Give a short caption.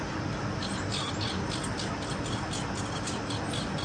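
American red squirrels squabbling at a caged bird feeder.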